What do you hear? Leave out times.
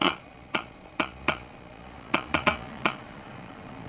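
Geiger counter clicking through its speaker at a random, slow rate, about a dozen clicks with some in quick pairs. Each click is one radiation event from uranium ore in a lead-shielded container, picked up by the probe with its beta shield open.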